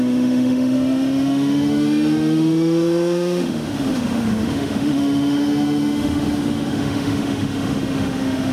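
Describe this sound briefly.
Honda Hornet 600's inline-four engine running under load while riding. Its pitch climbs, sags slowly and climbs again.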